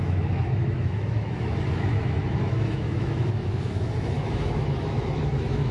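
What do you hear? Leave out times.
A field of IMCA Modified dirt-track race cars running their V8 engines around the oval, a loud, steady, overlapping engine drone with no let-up.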